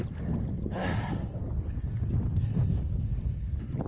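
A released shark splashing through shallow water as it swims off, with a louder splash about a second in, over a steady rumble of wind on the microphone.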